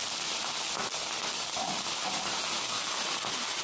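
Fried rice and a ribeye steak sizzling on a hot tabletop griddle, a steady hiss with a few sharp pops from the rice, which is popping like popcorn.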